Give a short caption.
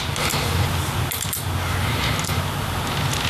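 Phillips screwdriver loosening the heatsink screws of an Acer Nitro 5 laptop: irregular small clicks and scrapes of metal on metal.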